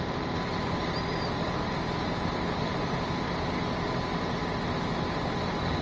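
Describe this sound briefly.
Steady outdoor background noise with a constant low hum and a faint high-pitched whine.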